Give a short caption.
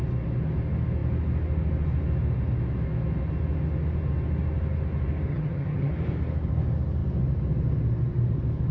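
Diesel limited express railcar, a JR Shikoku 2700 series, running along the line: a steady low engine and running rumble.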